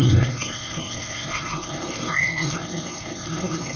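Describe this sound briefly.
Steady high-pitched drone of insects, with scattered short bird chirps.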